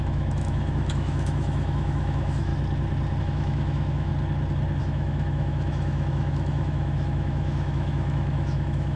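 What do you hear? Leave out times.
Semi truck's Detroit Diesel 12.7-litre Series 60 engine idling steadily with a low, even drone while the truck is manoeuvred at a loading dock.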